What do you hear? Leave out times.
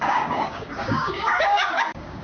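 A dog barking.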